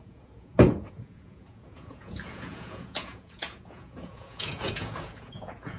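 A glass hot sauce bottle set down on the table with one sharp knock, followed by scattered light clicks and rustling as food is handled and eaten.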